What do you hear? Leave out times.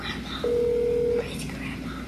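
A phone's calling tone.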